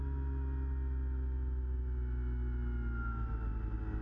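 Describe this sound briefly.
Electric motor and propeller of a Finwing Penguin RC plane whining steadily.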